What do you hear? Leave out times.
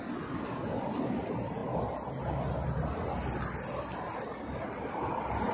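Road traffic passing close by.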